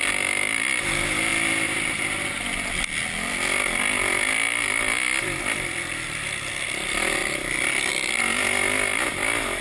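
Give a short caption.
Racing quad's engine running hard, its pitch rising and falling over and over with throttle and gear changes, heard close from on board. A few sharp knocks cut through along the way.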